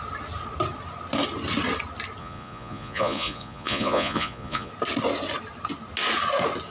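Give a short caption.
A metal spoon stirring chicken pieces in coconut-milk curry sauce inside an aluminium rice-cooker pot: irregular scrapes and knocks against the pot, with wet sloshing of the sauce.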